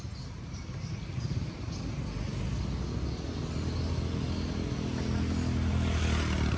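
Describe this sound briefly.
Street traffic noise.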